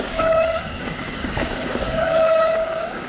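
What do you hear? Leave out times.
Mountain bike rolling fast over a rocky dirt trail.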